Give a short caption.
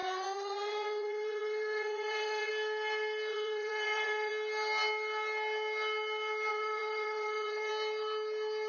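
Motor-driven fire siren sounding the alarm that calls out the volunteer fire brigade.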